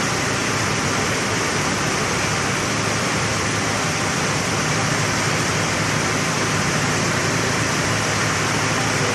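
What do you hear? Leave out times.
TIG (argon arc) welding on mild steel pipe: the arc gives a steady hiss with a low hum underneath.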